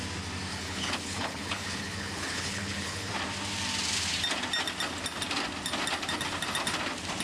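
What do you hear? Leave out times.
Epiroc HB 4100 hydraulic hammer on a 50-ton Hitachi ZX470LC-5 excavator pounding concrete in a fast, steady run of blows, over the steady drone of the excavator's diesel engine.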